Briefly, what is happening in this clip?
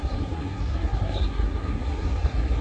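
Low steady rumble of an approaching diesel-hauled freight train still some distance off.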